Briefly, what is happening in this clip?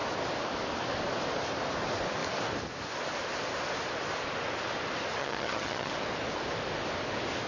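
Sea surf washing steadily over a rocky shore.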